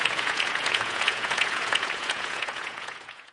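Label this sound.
crowd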